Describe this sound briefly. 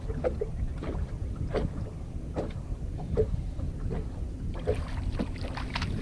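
Steady wind rumble buffeting the microphone over a boat on choppy water, with small knocks and water slaps against the hull.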